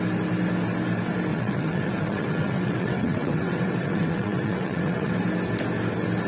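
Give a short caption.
Steady background machine hum.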